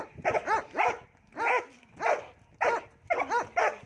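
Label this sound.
dog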